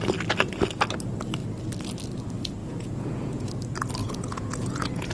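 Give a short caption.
Close-mic chewing mouth sounds.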